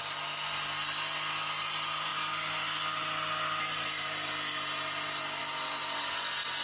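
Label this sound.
power saw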